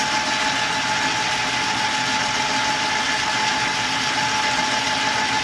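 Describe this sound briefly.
Small lathe running with a steady whine while a cutting tool turns a brass crown-wheel blank.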